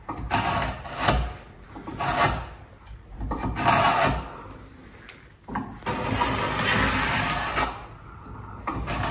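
Bevel-edge chisel scraping along the bottom of a groove in wood, cleaning stray waste out of the corner: a run of short scraping strokes with pauses between, the longest about five and a half seconds in.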